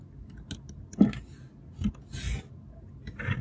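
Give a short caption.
Plastic Lego bricks clicking as a small piece is pressed onto a Lego police car model.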